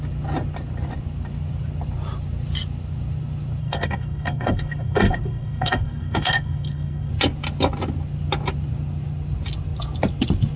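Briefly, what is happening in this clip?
Irregular clicks and knocks of hand tools and parts against a car door's metal inner panel.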